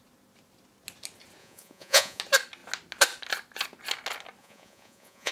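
Small hand-held aluminium flashlight being opened and handled: a string of sharp clicks and knocks as the tail cap comes off and the 18650 cell is slid out of the tube.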